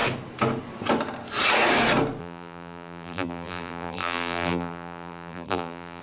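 Japanese wooden plow plane (kikai shakuri kanna) being pushed through a board in repeated rasping strokes, about half a second each with some shorter ones between. It is taking a deep cut and lifting thick shavings.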